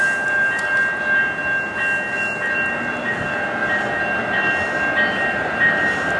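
A train running by: a steady rumble with a thin, steady high-pitched tone held over it.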